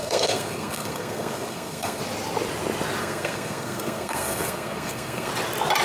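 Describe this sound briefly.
Dishes and metal utensils clinking and clattering now and then, about ten separate knocks at uneven intervals.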